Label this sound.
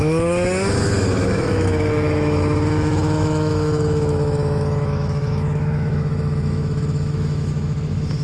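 snowmobile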